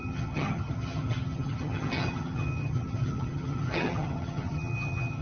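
Chamberlain B970 belt-drive garage door opener running slowly on its 12-volt battery backup, its DC brushless motor giving a steady low hum as the sectional door rises on its tracks, with about four knocks along the way. Short high beeps sound a few times, the opener's signal that it is on battery power.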